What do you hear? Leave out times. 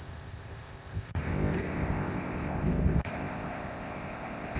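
Wind buffeting the microphone over sea surf washing onto a sandy beach: a steady rushing noise with a gusty low rumble. The sound changes suddenly several times.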